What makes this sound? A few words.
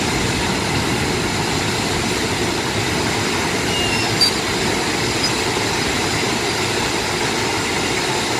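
electric locomotive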